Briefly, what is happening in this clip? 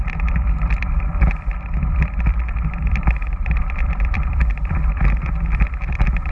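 Mountain bike riding a rough dirt singletrack, heard from a bike-mounted camera: a steady low rumble of wind and motion on the microphone, with frequent knocks and rattles as the bike goes over bumps.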